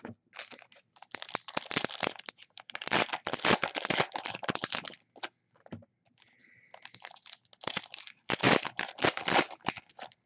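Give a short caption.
Foil trading-card pack wrappers being torn open and crumpled by hand, in about six separate bursts of crinkling and tearing with short pauses between them.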